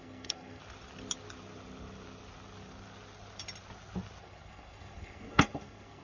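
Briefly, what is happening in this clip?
Utensils being handled over a clay cooking pot: occasional light clinks and taps of a metal spoon and dish.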